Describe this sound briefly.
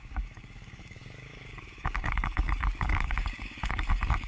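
Close-up handling noise on a small action camera.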